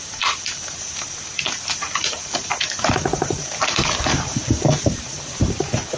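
Slightly soaked soap bars squeezed and rubbed between wet hands in a bowl of lather. Soft squelches and foamy crackles come in irregular bursts, with a sharp click just under half a second in.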